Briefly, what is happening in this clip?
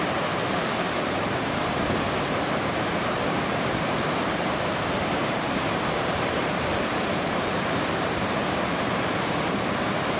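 Rushing water running steadily, an even, unbroken noise that holds the same level throughout.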